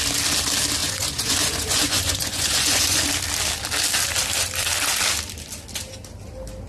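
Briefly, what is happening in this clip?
Clear plastic wrapping crinkling as hands pull it off a small gas-cylinder-shaped lighter.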